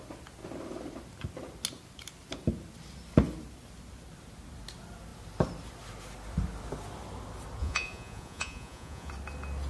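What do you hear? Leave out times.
Retay G17 blank-firing pistol being reassembled by hand: scattered clicks and knocks of its parts, the recoil spring, slide and frame, being handled and fitted together.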